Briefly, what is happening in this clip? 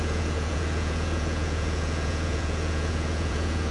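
Robin DR400 light aircraft's piston engine and propeller running steadily in cruise, heard inside the cabin as a loud, even low drone.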